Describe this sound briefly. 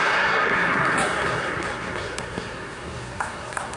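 Audience applauding.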